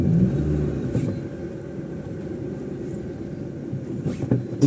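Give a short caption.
Car driving through city streets.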